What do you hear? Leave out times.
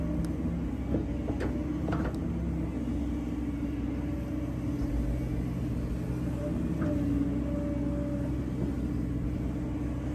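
Hyundai hydraulic excavator's diesel engine running steadily under working load, with a humming tone that swells and eases at times and scattered short knocks from the machine at work.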